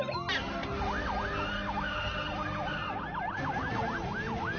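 Police car siren wailing up and down, the sweeps speeding up into a faster yelp about halfway through, over a steady noise. In the first half second a toy siren's warble gives way to it.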